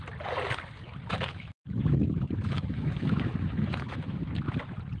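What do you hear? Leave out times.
Wind buffeting the microphone aboard a small outrigger fishing boat at sea, a loud low rumble with scattered knocks.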